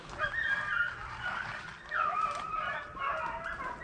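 A pack of rabbit hounds baying on a rabbit's trail, several voices overlapping in long, wavering howls.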